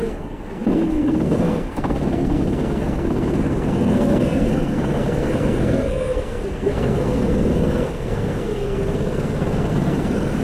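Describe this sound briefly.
Kart engine at racing speed, heard onboard, its note rising under throttle and falling off each time the driver lifts for a corner.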